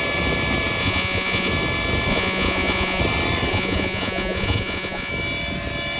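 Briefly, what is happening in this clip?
Electric RC helicopter with Trex 450 mechanics: its brushless motor and main rotor whine at a low steady pitch.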